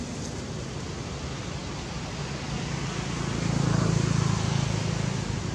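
Steady low rumbling background noise, swelling for a couple of seconds about three and a half seconds in.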